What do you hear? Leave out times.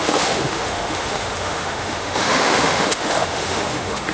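Sea surf.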